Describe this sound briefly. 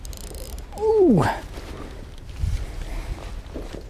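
Spinning reel being worked and small clicks of tackle handling while a hooked fish, a small chub, is played on the line.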